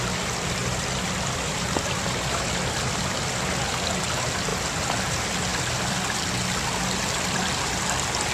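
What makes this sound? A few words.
stream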